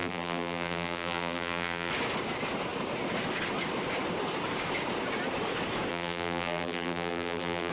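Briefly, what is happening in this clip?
Open passenger wagon running along the track behind a small steam locomotive.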